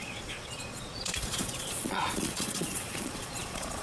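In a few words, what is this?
fish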